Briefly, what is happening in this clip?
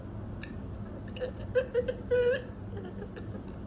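Budgerigar chattering with its head inside a stainless-steel water bottle.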